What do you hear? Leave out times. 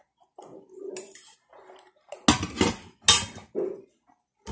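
Metal spoon clinking and scraping on ceramic plates, with plates knocked against each other. The clinks are irregular and sharp, with two longer scrapes.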